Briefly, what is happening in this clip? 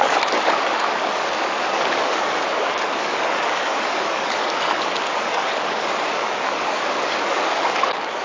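A fast river rushing over a stony bed.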